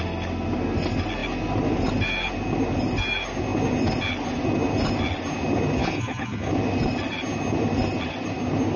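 Automatic N95 flat-fold mask head-band machine running in its production cycle. A steady mechanical clatter with short high-pitched tones and a high whine that repeat about once a second, one cycle per finished mask.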